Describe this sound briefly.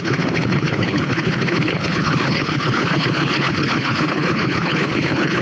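Vintage motorcycle engines running, a steady dense engine noise on an old camcorder soundtrack.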